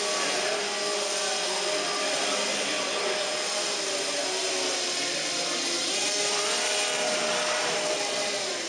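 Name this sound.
RC hovercraft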